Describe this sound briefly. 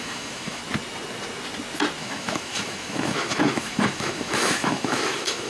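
Light clicks, taps and soft rubbing from a hand handling and pressing a vinyl-wrapped panel with an edge-lit plexiglass insert.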